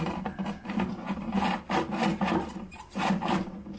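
Red plastic flush lever arm being slid onto the handle's metal spindle and worked into place inside a ceramic toilet cistern: a run of irregular scraping and rubbing strokes, loudest about two seconds in and again just after three seconds.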